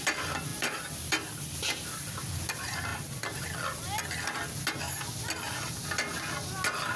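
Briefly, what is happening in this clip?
Fish katakat sizzling on a large steel tawa griddle while flat metal spatulas strike and chop against the hot plate in quick, irregular clacks.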